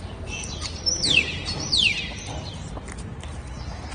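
A songbird calling: a few short high chirps, then two quick trills that each sweep down in pitch, about a second apart.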